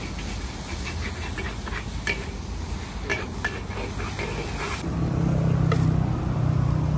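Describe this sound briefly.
Char kuey teow sizzling in a hot wok while a long metal spatula scrapes and clatters against the wok in quick, repeated strokes.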